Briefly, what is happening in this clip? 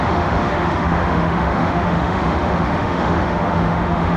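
Steady mix of road traffic and airport ground noise, with a constant low hum running under it.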